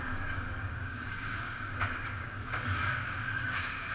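Ice hockey play in an arena heard from beside the goal: a steady low hum and hiss, with a few sharp knocks about two seconds in, again shortly after, and near the end.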